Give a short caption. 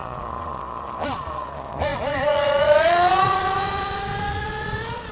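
Glow engine of a Graupner Impuls 3000 1/8-scale off-road buggy, an OS Max, running at high revs with a buzzing whine.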